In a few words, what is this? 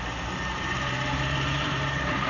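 engine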